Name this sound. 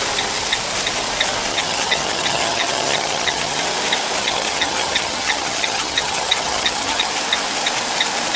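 turn signal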